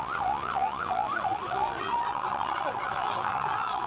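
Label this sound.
siren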